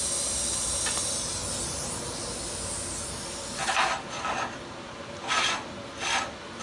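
TIG welding arc hissing steadily with a faint high whine as a stainless steel bolt is welded to a round plate, stopping about a third of the way in. A little past halfway comes a sharp metallic click, the loudest sound, then four short scrapes as the welded part is handled on the steel welding table.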